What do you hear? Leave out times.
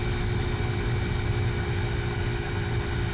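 AJS Tempest Scrambler 125's single-cylinder four-stroke engine running steadily at cruising speed, with wind rushing over the microphone.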